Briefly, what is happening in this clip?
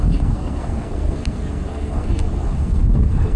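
A steady, low mechanical drone like a motor running.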